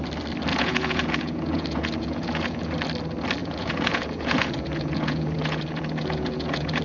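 Pride Mobility Pursuit 2 mobility scooter rolling along, its electric drive motor giving a steady low hum, with frequent short rattles and knocks from the ride.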